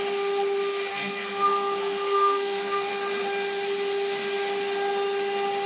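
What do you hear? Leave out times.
Water-cooled CNC stone router carving artificial stone: the spindle runs with a steady pitched whine while the cutter grinds through the slab, with a few brief louder spikes as the bit bites harder.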